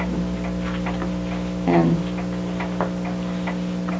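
A mechanical wall clock ticking steadily, several ticks a second, over a constant low electrical hum.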